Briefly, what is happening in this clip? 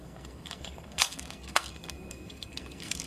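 Custom SVT-40 airsoft spring rifle, built on a Crosman M47, being handled.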